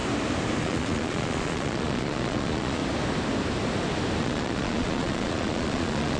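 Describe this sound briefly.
Waterfall and white water rushing into a rocky plunge pool, a loud, steady rush of water.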